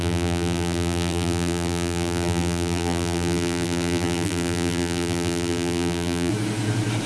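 Engine of a 2004 replica 1935 Auburn boattail speedster idling steadily.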